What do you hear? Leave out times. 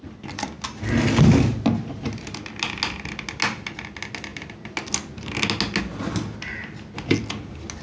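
Hot glue gun being worked around the base of a cooler module on a plastic ice box: irregular clicks and taps.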